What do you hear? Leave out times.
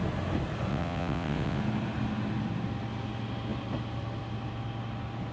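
Chizu Express HOT3500-series diesel railcar pulling away.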